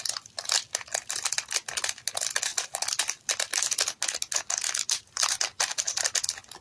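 Leftover diamond-painting gems being shaken out of a plastic bag into a plastic gem tray: the bag crinkles and the tiny acrylic gems rattle as a dense, uneven run of small clicks, stopping near the end.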